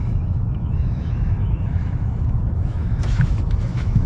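Steady low outdoor rumble with a few faint bird chirps in the first half, and a brief clatter of clicks about three seconds in.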